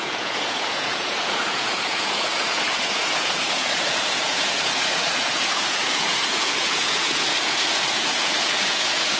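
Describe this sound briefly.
Small waterfall spilling in thin cascades over mossy rock.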